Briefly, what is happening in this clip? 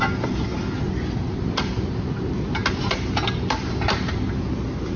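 Steel ratcheting jack stands being set and adjusted.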